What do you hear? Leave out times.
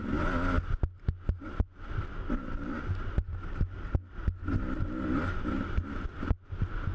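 Enduro motorcycle engine running and revving hard under load, its note rising and falling with the throttle.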